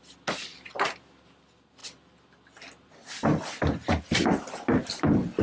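A few soft paper rustles, then hurried footsteps thudding down carpeted stairs: about seven quick steps in under three seconds, starting about halfway through.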